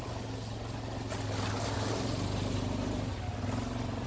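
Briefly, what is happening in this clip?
An ATV's engine running steadily as it rides along a trail, a low drone throughout.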